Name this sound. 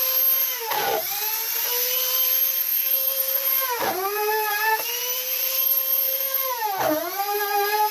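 power drill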